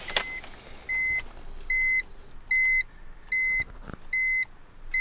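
BMW E46 M3's dashboard warning chime, a high beep repeating evenly about every 0.8 seconds, set off with the ignition switched on and the driver's door open. A click from the key turning comes just before the first beep.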